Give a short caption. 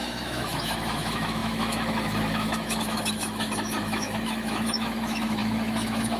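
Mitsubishi bulldozer's diesel engine running steadily under load while it works.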